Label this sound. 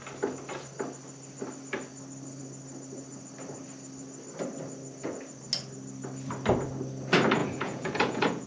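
cable connectors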